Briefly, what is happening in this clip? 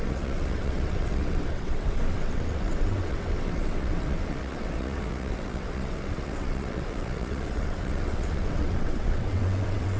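Scania K230IB coach's 230 hp Scania DC9 five-cylinder diesel engine heard on board while driving: a deep drone that swells under power several times and eases off in between.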